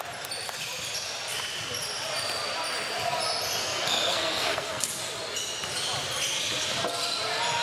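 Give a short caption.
Basketball bouncing on a hardwood gym court during a game, with repeated short knocks and unclear voices of players and spectators echoing in a large gymnasium.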